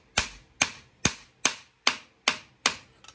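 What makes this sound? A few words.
hammer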